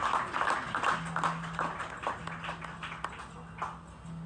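Concert audience applause dying away, thinning to scattered single claps. A low steady hum sets in about half a second in.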